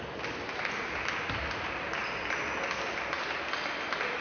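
Audience applause, starting about half a second in and tailing off near the end.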